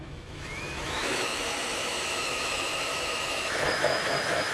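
Power drill with a small hole saw spinning up with a rising whine, then running steadily as it cuts into a fiberglass-covered plywood-cored floor in a boat hull, taking a core sample; the pitch of the whine shifts about two-thirds of the way through.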